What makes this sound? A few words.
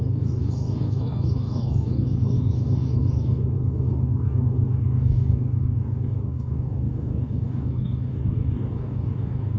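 engine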